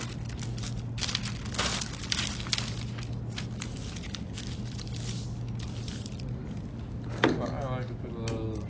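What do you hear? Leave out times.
Clear plastic book-jacket film and its paper liner crinkling and rustling as hands smooth, press and fold them flat on a table, in a run of short crackles.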